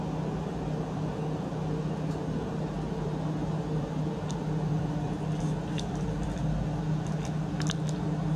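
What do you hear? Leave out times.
Small circulation pump running with a steady hum, water churning through its tubing into the tank, with a few faint clicks or pops scattered through.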